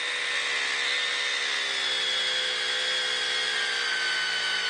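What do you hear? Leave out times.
Electric power tools working into a pool's concrete wall along a crack.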